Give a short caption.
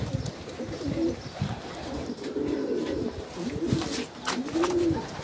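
Domestic pigeons cooing.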